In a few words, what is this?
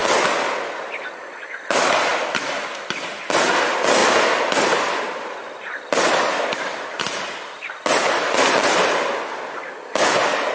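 fireworks cake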